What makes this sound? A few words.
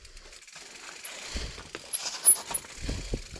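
mountain bike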